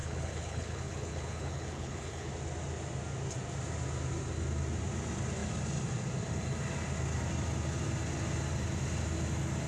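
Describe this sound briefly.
Diesel locomotive of a heavy coal train approaching: a steady low engine rumble that grows louder as it nears.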